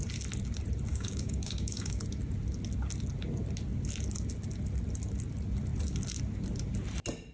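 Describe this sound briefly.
Wire whisk beating a thick almond-flour and egg batter in a ceramic bowl: faint, irregular clicks of the wires against the bowl with soft squishing.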